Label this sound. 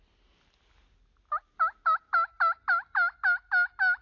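game call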